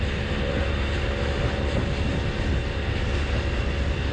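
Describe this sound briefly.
Small fishing boat running at speed: the steady drone of its engine mixed with the rush of water off the hull and wake, with heavy wind noise on the microphone.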